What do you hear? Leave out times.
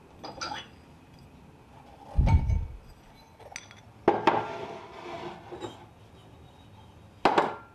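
Dishes, cutlery and drinking glasses clinking and knocking as they are lifted out of a dishwasher rack and set down on cupboard shelves, in sharp, irregular knocks.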